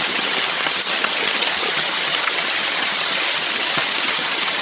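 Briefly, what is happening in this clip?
Steady rain falling on forest leaves: an even hiss with scattered faint ticks of single drops.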